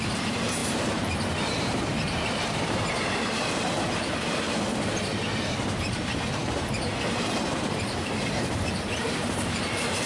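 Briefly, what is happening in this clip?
Long intermodal freight train of double-stack container cars and trailer flatcars rolling past at close range: a steady rumble of wheels and cars, with the clatter of wheels over rail joints.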